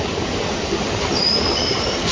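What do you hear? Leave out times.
Diesel multiple-unit passenger train running, heard from aboard as a steady rumble of wheels on the track.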